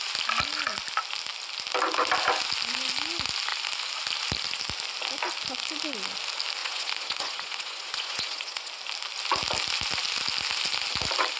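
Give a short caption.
A steady frying sizzle as slime food strips are laid on a griddle and pushed about with a spatula, with scattered clicks and short wet squelches.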